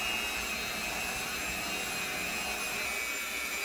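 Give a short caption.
Electric hand mixer running on low speed, its beaters briefly mixing the last of the flour into cake batter. The motor starts with a rising whine that levels off, runs steadily.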